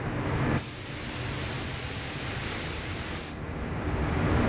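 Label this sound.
spray gun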